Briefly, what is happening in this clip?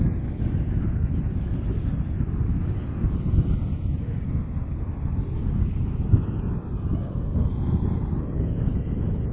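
Gusty wind buffeting the microphone in a steady low rumble, over small waves washing against shoreline rocks.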